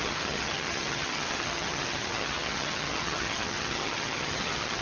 二叭子溪, Xindian Dist., New Taipei City - Stream
Stream and Birds
Zoom H4n + Rode NT4